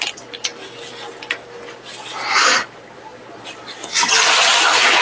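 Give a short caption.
Sketchbook paper being handled.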